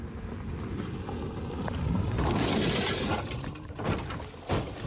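A car's tyres spinning and sliding over loose gravel, a crunching rush of stones that builds about two seconds in, with a few sharp knocks of stones near the end.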